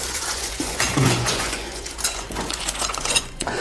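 Plastic wrapping crinkling and rustling in dense, crisp crackles as a fiberglass cowl is lifted and unwrapped from its bag.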